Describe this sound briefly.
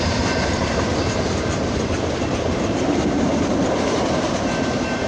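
Amtrak Cascades Talgo train approaching a grade crossing and sounding its horn in several blasts.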